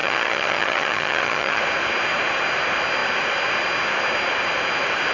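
Airbus A340 flight deck in cruise: a steady, even rushing of airflow and engine noise, with a faint high steady whine running through it.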